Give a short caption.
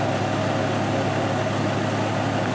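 A steady low mechanical hum from a motor or engine running, whose pitch pattern and level change abruptly several times. A few faint short chirps sound above it.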